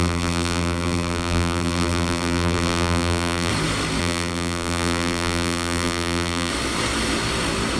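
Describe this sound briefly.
Canadair CL-415 water bomber's twin turboprop engines running on the ground: a low propeller drone under a steady turbine whine.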